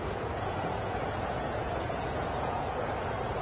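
Steady murmur of a stadium crowd, an even wash of noise with no standout shouts or chants.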